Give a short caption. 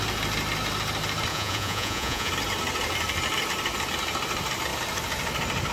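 Bobbin-winding machines for braiding running steadily: a constant mechanical whirr of motor and spinning spool.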